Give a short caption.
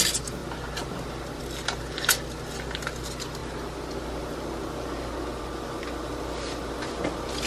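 Light rustles and sharp clicks of parchment paper and the baking sheet being handled as dough strips are folded over a filling.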